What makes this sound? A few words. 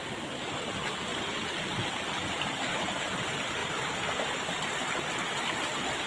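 stream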